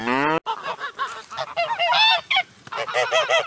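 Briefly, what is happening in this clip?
Sheep bleating, a series of calls in pairs and groups.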